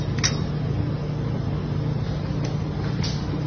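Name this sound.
ice dispenser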